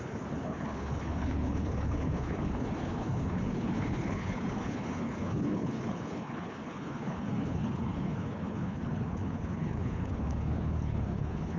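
Road traffic: cars passing close by, with a steady rumble of wind on the microphone.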